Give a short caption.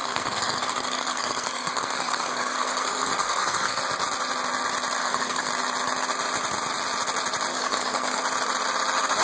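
Racing snowmobile engines running at the drag-race start line.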